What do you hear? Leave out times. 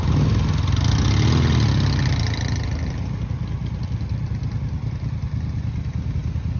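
Motorcycle engine running steadily with a deep rumble.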